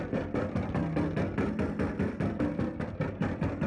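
A mallet rapidly and steadily knocking on a steel panel radiator, about six blows a second. The radiator is being beaten to loosen sludge inside it while the heating system is flushed.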